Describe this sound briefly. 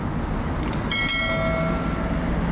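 Steady road and wind rush from a bicycle-mounted camera on a mountain road.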